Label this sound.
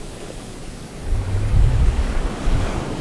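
water splashing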